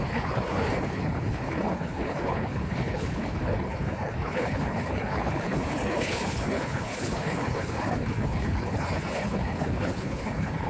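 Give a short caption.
Muddy flash-flood torrent rushing past: a loud, steady, deep roar of churning water.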